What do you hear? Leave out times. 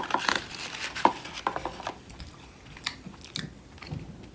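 Close-miked bite and chewing of a McDonald's Filet-O-Fish sandwich.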